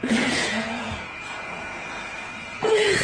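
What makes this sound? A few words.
baby laughter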